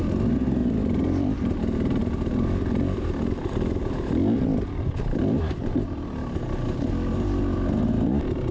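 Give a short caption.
Dirt bike engine ridden hard along a trail, its pitch rising and falling again and again as the rider works the throttle and gears.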